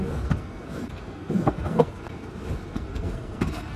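A pen drawing short lines along a steel ruler on card over a cutting mat, with a few soft taps and knocks as the ruler and pen are handled and set down, the clearest about two seconds in.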